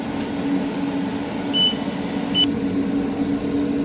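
OCA vacuum laminator running with a steady hum, with two short high beeps from its control panel a little under a second apart near the middle.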